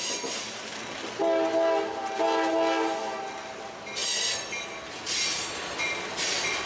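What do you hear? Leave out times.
A freight train rolls past with its wheels clattering and squealing.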